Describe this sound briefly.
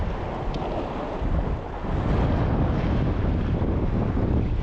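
Wind buffeting the microphone over waves washing against the jetty, a loud, steady rushing noise with no distinct events.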